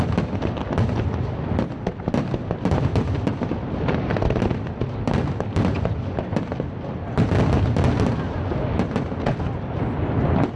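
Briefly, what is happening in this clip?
Aerial fireworks display: a dense, overlapping barrage of shell bursts and crackle.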